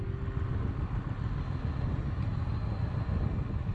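Motorcycle on the move: steady engine note and wind rumble picked up by a bike-mounted action camera's microphone.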